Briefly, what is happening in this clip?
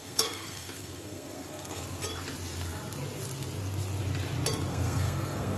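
Small bitter gourds sizzling as they sauté in oil in a black frying pan. The steady sizzle is broken now and then by a spatula stirring, with sharp scrapes and clicks against the pan.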